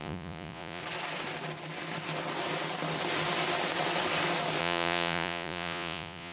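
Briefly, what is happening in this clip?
Horizontal flower-pot (anar) fireworks spraying sparks with a continuous loud hiss, together with a line of matchsticks flaring as they catch.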